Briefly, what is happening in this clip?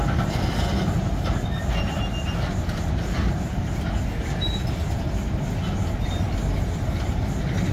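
Empty bauxite ore wagons rolling past on steel rails: a steady low rumble with wheel clatter and a few short high wheel squeals.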